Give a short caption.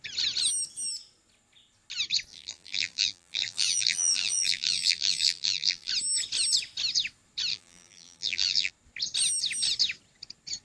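Ciblek (bar-winged prinia) singing: long runs of rapid, high-pitched chirping broken by a few short pauses.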